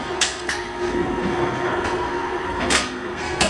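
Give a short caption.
Metal cymbal stands being adjusted and set up by hand.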